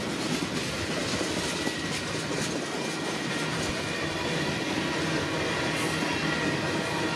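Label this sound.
freight train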